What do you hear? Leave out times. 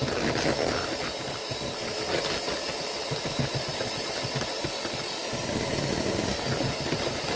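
Scarlett electric hand mixer running steadily, with a thin high whine, its beaters whisking thick homemade mayonnaise in a plastic bowl.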